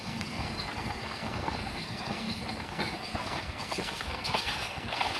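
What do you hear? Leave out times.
Passenger train coach running along the track, heard from an open window.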